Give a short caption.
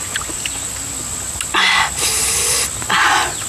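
A person eating.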